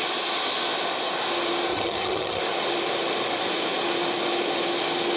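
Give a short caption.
Boeing 747-400's four jet engines running steadily as the airliner turns onto the runway, a roar with a held hum and a high whine.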